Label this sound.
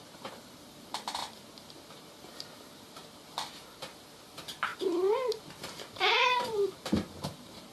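cat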